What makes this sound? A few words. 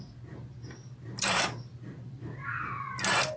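gear motor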